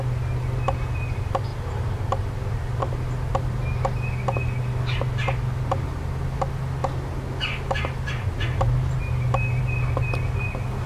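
Red-bellied woodpecker tapping at wood, slow even knocks a little faster than one a second. Other birds chip in short runs and give brief whistled notes, over a steady low hum.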